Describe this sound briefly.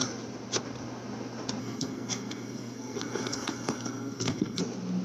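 Scattered sharp plastic clicks and knocks from a Play-Doh extruder toy being handled, its orange shape disc and housing fiddled with by hand.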